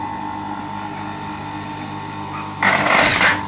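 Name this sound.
sewing machine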